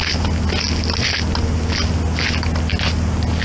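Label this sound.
footsteps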